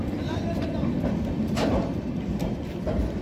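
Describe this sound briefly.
Coaches of an arriving Indian express passenger train rolling past a platform.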